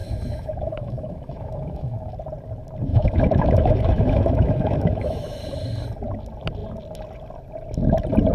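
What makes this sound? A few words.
diver breathing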